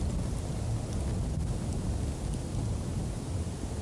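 Low, steady rumble of wind buffeting the camera microphone outdoors, with one faint tick about one and a half seconds in.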